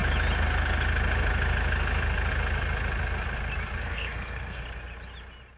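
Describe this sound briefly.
Al-Ghazi diesel tractor engine running steadily as it works the field, a low, pulsing rumble.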